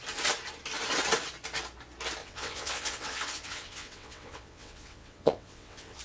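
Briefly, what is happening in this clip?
Plastic piping bag crinkling and rustling as it is handled, in irregular bursts.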